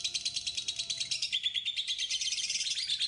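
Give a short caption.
Fischer's lovebird singing a long, very rapid chattering trill (the 'ngekek'), fast ticking notes running on almost without a break.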